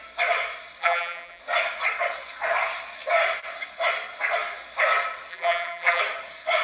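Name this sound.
dog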